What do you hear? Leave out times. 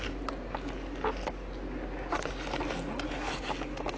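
Irregular rustling, scraping and clicking of things being handled inside a car, the camera itself moving about among them.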